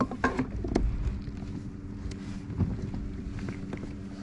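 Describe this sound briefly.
Kayak on the water.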